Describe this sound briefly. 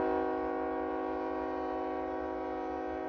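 BNSF diesel locomotive's multi-chime air horn sounding the grade-crossing signal over a steady low rumble.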